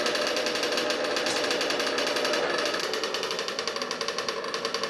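Motor of a small RC pulling truck running with a loud, rapid, rattling buzz of fast even pulses, the model held in place by hand at the sled.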